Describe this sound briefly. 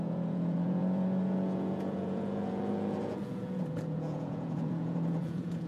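Renault Mégane R26's engine heard from inside the cabin on track, pulling at high revs. Its note falls several times as the driver lifts and shifts down.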